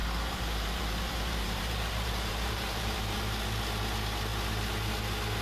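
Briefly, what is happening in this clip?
Diesel engine of an Airman portable air compressor running at a steady speed, with its throttle raised so that it no longer drops into a low engine RPM fault.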